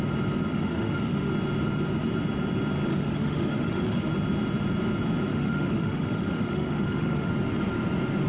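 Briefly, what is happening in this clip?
Cabin noise of a Boeing 767-300 airliner on low approach: a steady rush of engine and airflow noise with a thin, steady high whine over it.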